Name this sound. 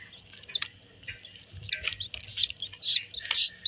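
baby pigeon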